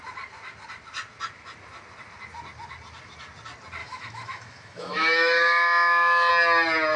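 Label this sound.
dog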